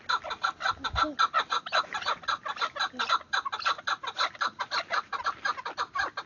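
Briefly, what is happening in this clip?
Chukar partridge calling: a fast, continuous string of short, rapidly repeated notes.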